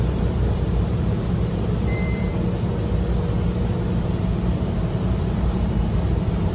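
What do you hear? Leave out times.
City bus heard from inside the cabin while driving.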